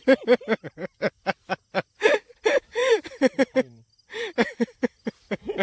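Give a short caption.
A man's voice in quick, short voiced syllables.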